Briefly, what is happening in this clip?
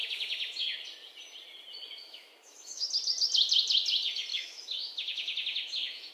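Birds singing: several loud bursts of fast, high trills, with a string of quick repeated high chirps between them.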